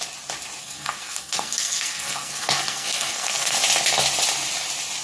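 A vadagam (sun-dried fritter) frying in hot oil in an aluminium kadai, sizzling steadily. A few sharp clicks come from the metal tongs touching the pan as it is pressed and turned.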